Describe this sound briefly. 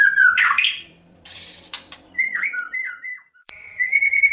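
White-rumped shama (murai batu) singing.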